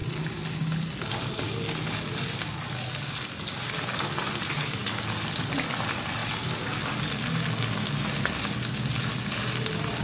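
Ginger-garlic paste and browned onions sizzling in hot ghee in a frying pan, a steady crackle full of small pops, while a spatula stirs them around the pan.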